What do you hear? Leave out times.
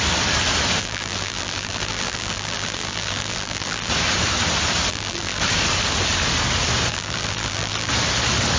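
Steady rain falling on a paved driveway and lawn: an even hiss with a few scattered drip ticks.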